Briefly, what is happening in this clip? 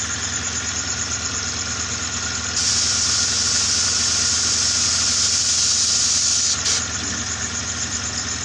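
Airbrush compressor motor running with a steady hum. Over it come three bursts of hissing air from the airbrush: a short one, a brief one.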